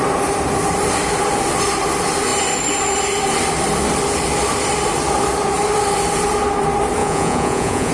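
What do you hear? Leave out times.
Madrid Metro train pulling into an underground station.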